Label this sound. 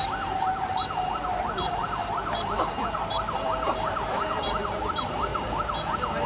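siren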